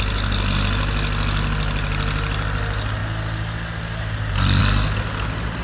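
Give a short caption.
Heavy earthmoving machinery's diesel engine running steadily.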